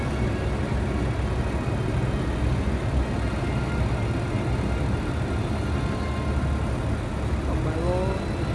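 Steady low rumble and hum of background noise on an open-air railway platform, with no distinct events.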